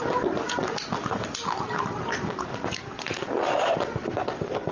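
Close-up eating sounds of a chocolate-coated ice cream bar: the hard chocolate shell crackles and snaps in many sharp clicks as it is bitten and chewed. A louder, longer burst comes about three and a half seconds in.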